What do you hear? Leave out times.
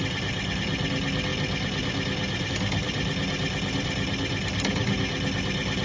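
Senjo Seiki snap ring groove deburring machine running, a steady mechanical hum with several steady tones as its toothed tool head turns inside an internally toothed steel ring.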